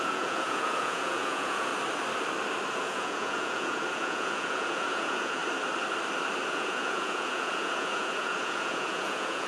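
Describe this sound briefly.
Interior of an R179 subway car running along elevated track: a steady rumble and hiss of wheels on rail.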